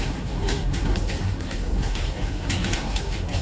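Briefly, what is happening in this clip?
Mice scurrying and scrabbling, their claws making small irregular clicks and scratches on the wire-mesh lid and glass of a tank trap.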